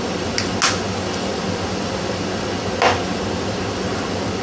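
Hands working minced ladyfish meat into patties over a glass bowl, with two sharp clicks, one about a second in and a louder one about three seconds in, over a steady low room hum.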